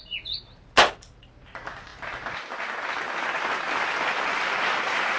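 A few short bird chirps at the start, a single sharp click about a second in, then crowd applause that swells up over about a second and holds steady.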